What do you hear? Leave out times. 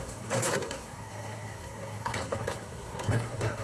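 Komatsu hydraulic excavator's diesel engine running steadily while the machine clears brush, with irregular sharp cracks and knocks as the bucket digs through undergrowth and soil.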